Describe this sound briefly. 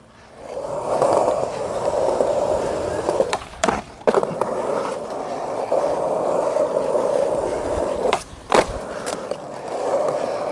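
Skateboard wheels rolling on concrete, with a string of sharp clacks as the board slaps down onto the ground.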